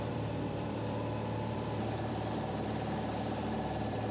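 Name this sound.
boat engine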